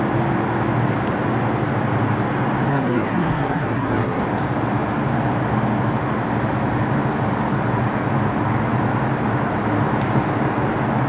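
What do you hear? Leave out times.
Steady low hum with an even hiss of background noise, with no distinct events: room tone.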